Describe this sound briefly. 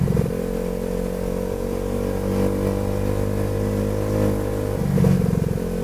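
2006 Baotian BT50QT-9D scooter's single-cylinder 139QMB four-stroke engine, with a DB Killer exhaust, running at low road speed. Its note wavers slightly.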